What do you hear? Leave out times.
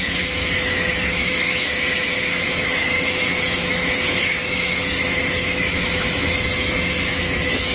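Pressure-washer foam cannon spraying steadily: a loud, even hiss of water and foam, with a steady hum under it.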